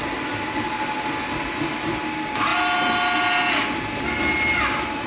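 Kawasaki industrial robot arm's servo motors whining as the arm moves. The whine falls away just after the start, holds a steady pitch for about a second near the middle, then comes back briefly and glides down. A faint steady hum lies beneath it.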